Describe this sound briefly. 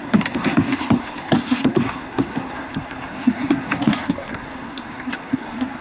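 Plastic cup dipped into a plastic bucket of water to refill it.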